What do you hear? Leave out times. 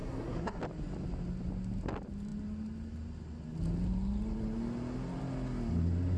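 A car's engine heard from inside the cabin while lapping a tight track at low to mid revs, its pitch rising as it accelerates out of corners and falling as it lifts off, several times over. A few brief thumps cut through.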